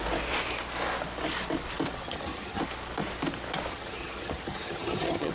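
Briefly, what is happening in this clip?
Knife point scraping birch bark on a canoe hull, etching a design by scraping away the dark layer: faint, irregular short scratches and small clicks.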